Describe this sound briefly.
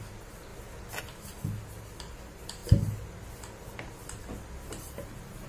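Wooden rolling pin rolling dough out thin on a white plastic board, with a few scattered sharp knocks and clicks as pin and board bump.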